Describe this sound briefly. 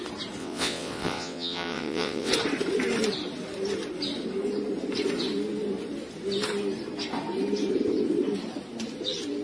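Domestic pigeons cooing continuously, many coos overlapping, with scattered short clicks.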